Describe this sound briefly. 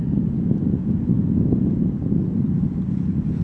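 A horse galloping on grass, its hoofbeats thudding in a steady run.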